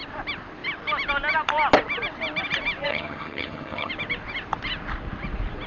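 Birds calling in a rapid series of short, arching cries, several overlapping, thickest between about a half and two and a half seconds in. A single sharp crack stands out about one and a half seconds in.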